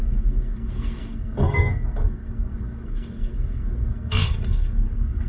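Clinks and knocks of a tea-light wax warmer, a white ceramic bowl and its black metal stand, being handled and set down. There is a short clink with a brief ring about one and a half seconds in and a sharper clack about four seconds in.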